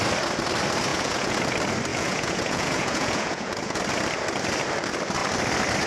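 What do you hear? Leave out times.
Firecrackers packed inside a burning Ravana effigy going off in a loud, dense, unbroken crackle of bangs.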